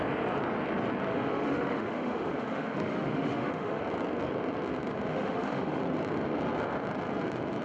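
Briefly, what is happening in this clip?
Jet engine noise from the Blue Angels' four F/A-18 Hornets flying overhead in diamond formation.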